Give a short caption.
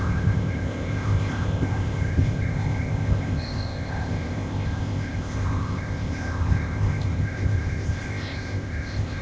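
Double-stack container well cars of a long freight train rolling slowly past: a steady low rumble of wheels on the rails. Over it the level-crossing warning bell rings as a steady high tone.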